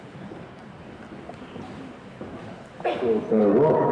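Low hall room noise, then about three seconds in the soundtrack of a short documentary film starts loudly over the hall's speakers, with a voice.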